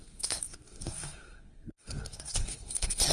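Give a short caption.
Plastic shrink wrap being peeled and torn off a plastic capsule ball, crinkling in irregular bursts with short pauses.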